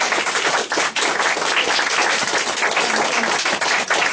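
A small group of adults and children applauding close by, many hand claps overlapping.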